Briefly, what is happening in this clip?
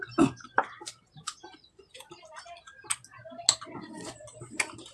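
Close-up eating sounds: wet lip smacks and sharp mouth clicks at an irregular pace as ripe papaya is chewed and eaten by hand.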